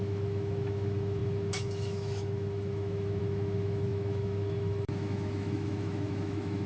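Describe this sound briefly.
Steady mechanical hum, with two short scrapes of a metal spatula against a wok as shrimp in sauce are slid onto a plate.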